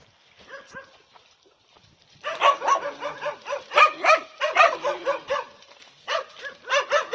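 Dogs in kennel pens barking: faint at first, then loud, rapid, overlapping barks from about two and a half seconds in, with a brief lull a little past the middle.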